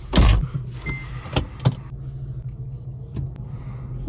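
Honda Civic Rebirth's R18 four-cylinder engine idling steadily on an aftermarket rear exhaust, heard from inside the cabin. A heavy thump comes about half a second in, and a few light clicks follow.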